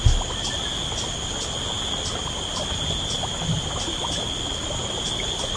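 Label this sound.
insects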